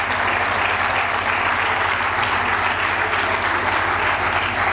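Large crowd applauding steadily, with a faint steady low hum underneath.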